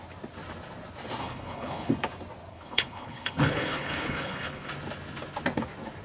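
Plastic engine-compartment air vent duct being pushed back into place over its mounting nubs by hand: scattered clicks and knocks of plastic, with a creaking rub a little past halfway that lasts about a second.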